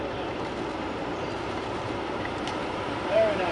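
Steady outdoor background noise, a low rumble and hiss, with a voice coming in near the end.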